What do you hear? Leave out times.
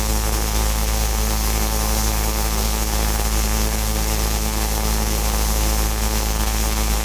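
Steady electrical hum and buzz, a low drone with a row of overtones above it, unchanging throughout.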